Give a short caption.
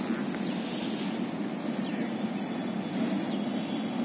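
Outdoor background: a steady low rumble.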